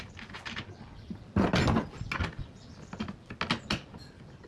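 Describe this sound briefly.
Wooden slats of a bolted pallet-wood folding chair frame clicking and knocking against each other and pivoting on their bolts as the frame is folded and opened by hand. Light clatter throughout, with a few sharper wooden knocks spread through it.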